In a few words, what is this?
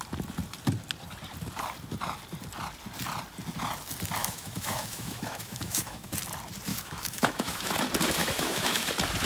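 horse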